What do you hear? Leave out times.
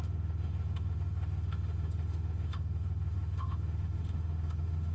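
The 1990 Dodge Grand Caravan's 3.3-litre V6 idling steadily, with a few light clicks.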